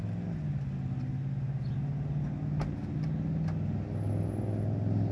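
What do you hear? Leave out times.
A vehicle engine running steadily, its low hum shifting in pitch a few times.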